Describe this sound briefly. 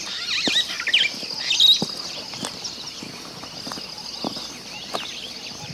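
Wildlife sound recording: birds chirping over a steady high chorus.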